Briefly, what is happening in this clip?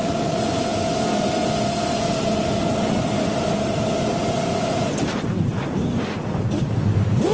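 Brushless motors and propellers of a 5-inch FPV freestyle quadcopter, heard from its onboard camera: a steady whine over rushing air.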